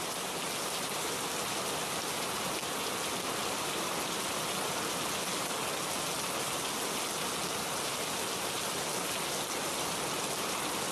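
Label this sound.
rain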